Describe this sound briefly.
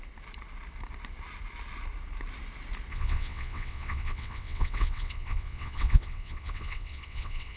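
Mountain bike rolling along a loose gravel track: tyres crunching over stones and the bike rattling, under a steady low rumble of wind on the microphone. A few sharp knocks come from bumps.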